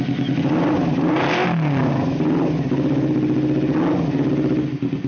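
Kawasaki Ninja 250 FI parallel-twin engine running through an imitation Akrapovic slip-on muffler, with two short throttle blips: a bigger one about a second in and a smaller one around three and a half seconds in, settling back to idle after each.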